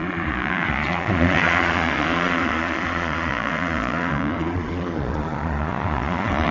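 Cars passing close by on a road, their tyre and engine noise swelling as each goes by, loudest about one and a half seconds in and again near the end.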